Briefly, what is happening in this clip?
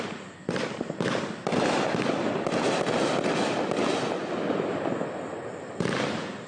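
A 24-shot, 500 g consumer fireworks cake (Magnus WD-44) firing shot after shot: repeated sharp bangs over a continuous rush of noise.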